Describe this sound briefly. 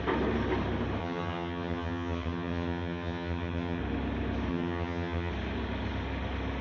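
Caterpillar 336 hydraulic excavator running steadily under load as it digs and swings, its engine and hydraulics making a constant drone, with a few metallic knocks.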